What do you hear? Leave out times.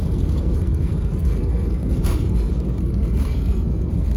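Loud, steady rumble inside the cabin of an Airbus A320-200 rolling down the runway just after landing: its engines and landing gear on the runway surface.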